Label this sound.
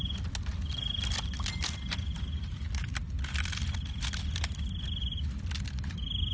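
insect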